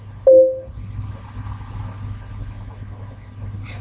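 A steady low electrical hum from the recording, with one short tone-like blip about half a second in.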